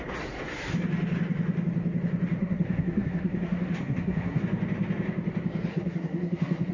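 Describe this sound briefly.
Freight cars rolling slowly past on the next track, with wheel clatter and scattered knocks.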